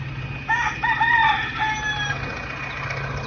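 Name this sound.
rooster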